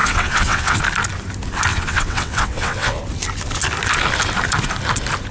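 Spinning reel being cranked to retrieve a lure, its gears and handle clicking in quick runs of sharp ticks.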